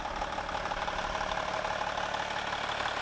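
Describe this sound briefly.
Cummins N14 inline-six diesel of a 1998 Peterbilt 379 semi truck idling steadily, just restarted after months of sitting since a rollover wreck.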